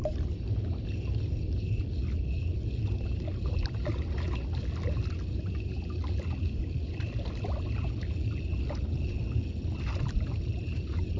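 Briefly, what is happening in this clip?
Wind rumbling on the microphone and water lapping against a kayak's hull, with a few small clicks.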